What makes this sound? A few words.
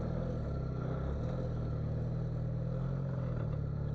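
buggy engine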